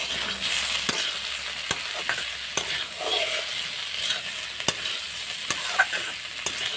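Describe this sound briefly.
Cauliflower frying in a steel kadai with a steady sizzle while a spatula stirs it, knocking and scraping against the pan at irregular intervals.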